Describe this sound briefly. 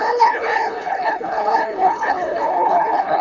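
A group of women mourners keening together, many voices overlapping in a continuous wailing lament with cries of 'wey bela'.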